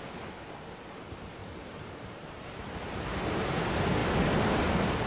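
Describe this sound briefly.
Ocean surf breaking and washing up a beach. The rush of water swells and falls back in about five surges over half a minute.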